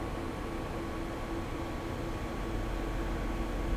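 Low, steady background hiss with a faint hum and a thin steady tone: the room tone of a desk microphone, with no distinct sound event.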